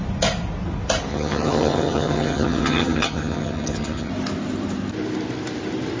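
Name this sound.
metal clanks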